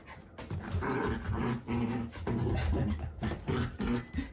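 A Shiba Inu puppy making huffing and growling play noises as she chases and pounces on a ball, with her paws scuffling and knocking on foam floor mats.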